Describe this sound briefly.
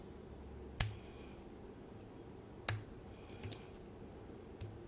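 Scattered sharp metallic clicks of a steel pick tool against the small brass parts of a Bowley door lock cylinder being taken apart. The clicks come irregularly.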